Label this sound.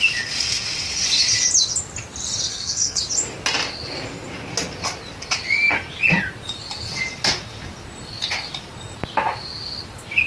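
pouring seeds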